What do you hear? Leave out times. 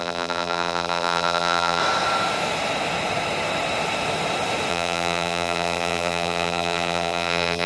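F-35B Lightning II's Pratt & Whitney F135 jet engine running at ground idle and taxi power: a steady rush with high, steady whining tones. The sound changes abruptly several times.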